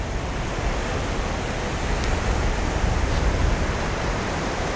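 Steady rush of wind buffeting the microphone, mixed with the wash of ocean surf.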